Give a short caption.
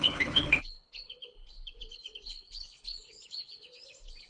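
Small birds chirping.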